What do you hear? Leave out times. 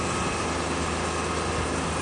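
Wood-Mizer portable band sawmill's engine running steadily at an even speed, with no change in pitch or level.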